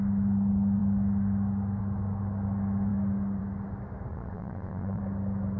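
A steady low mechanical hum that holds one pitch throughout, over a faint even wash of background noise.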